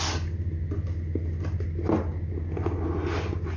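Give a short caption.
Cardboard watch-box packaging being handled on a wooden table: a paper sleeve slides off with a short rustle.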